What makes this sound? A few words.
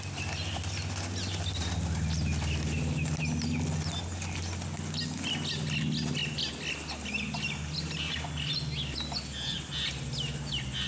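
bird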